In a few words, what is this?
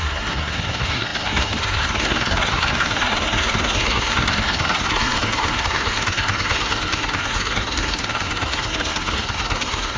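tractor engine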